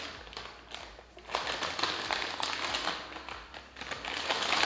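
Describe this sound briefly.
Plastic potato chip bag crinkling and rustling as it is torn open and hands rummage inside it, in a dense run of crackles with two brief lulls.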